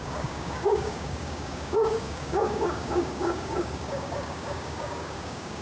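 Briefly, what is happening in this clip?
A dog barking faintly.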